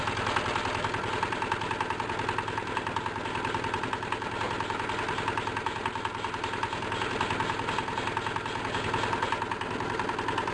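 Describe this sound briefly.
Engine driving a tuber-washing machine's rotating perforated stainless-steel drum and brushes, running steadily with a rapid even beat, over water splashing and spraying inside the drum.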